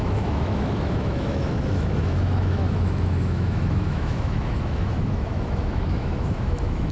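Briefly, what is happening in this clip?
Car engine and tyre noise heard from inside the cabin while moving slowly in heavy traffic.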